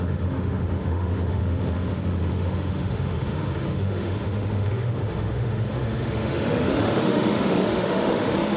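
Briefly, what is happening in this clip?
Pack of crate V8 dirt-track modified race cars running around the clay oval: a steady engine drone that rises and falls in pitch as the cars work through the turns.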